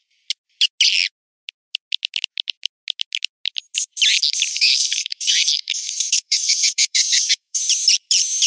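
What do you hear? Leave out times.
Swiftlet calling track.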